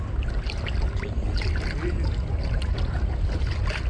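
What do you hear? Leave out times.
Water lapping and splashing against a moving boat's hull over a low rumble.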